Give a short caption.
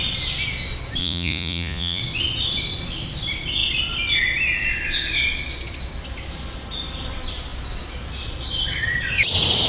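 Woodland birds chirping and singing over steady forest background noise.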